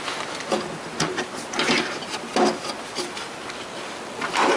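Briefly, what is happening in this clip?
Irregular clicks, taps and clinks of a hand tool, nuts and cable hardware being handled against a MIG welder's sheet-metal case, some coming in quick little clusters.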